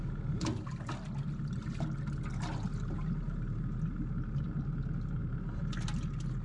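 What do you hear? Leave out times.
Water sloshing and splashing in a fishing boat's live well as fish are grabbed by hand, with irregular sharp splashes over a steady mechanical hum.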